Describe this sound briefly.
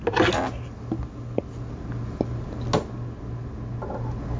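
Scattered sharp clicks and light knocks of a screwdriver and small parts being handled at a sewing machine.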